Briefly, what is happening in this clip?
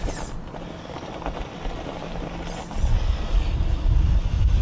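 1/8-scale Mad Torque RC rock crawler driving on concrete.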